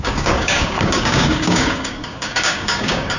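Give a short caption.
Steel pipe livestock panels and gate rattling and clanking in a run of irregular knocks and clatters.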